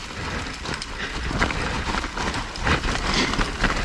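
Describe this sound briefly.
Mountain bike descending a dirt and leaf-litter trail: knobby tyres rolling and crunching over the ground, with the bike rattling and knocking irregularly over roots and rocks.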